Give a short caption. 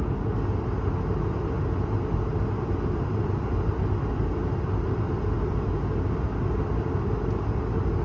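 Steady cabin noise aboard an Airbus A220-300 in flight: an even, low rumble of airflow and engines that does not change.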